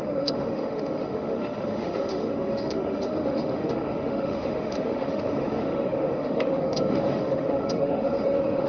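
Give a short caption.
Car driving along a paved road: steady engine and tyre noise with a constant hum, dotted with many small ticks and clicks.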